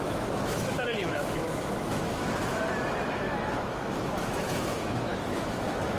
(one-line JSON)
{"title": "catania airport - safety check", "date": "2009-10-27 18:30:00", "description": "catania airport, safety checks at the gate", "latitude": "37.47", "longitude": "15.07", "altitude": "7", "timezone": "Europe/Berlin"}